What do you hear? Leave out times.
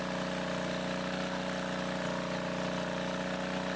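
Small engine-driven water pump running steadily, draining the water.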